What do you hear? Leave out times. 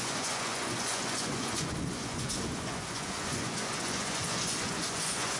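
Heavy rain falling steadily, a dense even hiss, with low rumbles of thunder swelling up a few times.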